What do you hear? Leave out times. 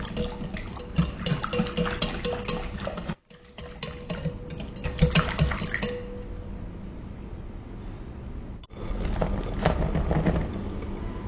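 Short stretches of kitchen sounds: clicking, scraping and stirring of batter in a glass mixing bowl, with a few single knocks.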